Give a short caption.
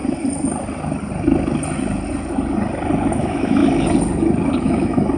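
Helicopter lifting off from an offshore platform's helideck: a steady rotor and engine noise that grows gradually louder as it climbs away.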